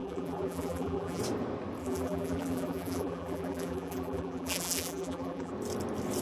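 Plastic wrapping of packaged onigiri crinkling as it is handled, in several short rustles, the loudest about four and a half seconds in, over a steady background hum.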